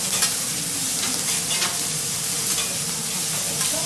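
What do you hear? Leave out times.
Fried rice sizzling on a steel teppanyaki griddle, with a metal spatula scraping and tapping the hot plate in repeated short strokes.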